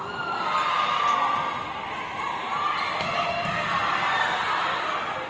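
Arena crowd shouting and cheering during a volleyball rally, many voices held in sustained yells that swell about half a second in.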